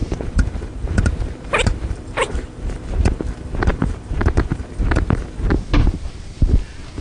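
Irregular light taps and knocks of hands nudging a large wooden bowl on a lathe's vacuum chuck to realign it, with some brushing of hands on the wood.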